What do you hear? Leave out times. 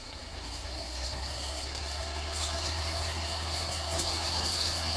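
Fiat 480 tractor's three-cylinder diesel engine running steadily under load while pulling a tined cultivator through the soil, growing louder as it comes closer.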